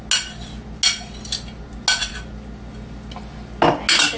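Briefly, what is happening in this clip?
Metal spoon clinking against bowls in sharp, irregular taps while yogurt is scooped and spread over chickpea chaat.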